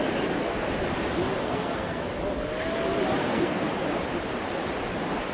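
Small waves washing onto a sandy beach, a steady surf hiss. The sound drops out for a split second just after the start.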